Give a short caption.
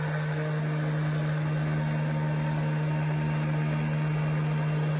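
CNC router spindle running steadily with a strong hum while its fine engraving bit cuts into a plexiglass sheet.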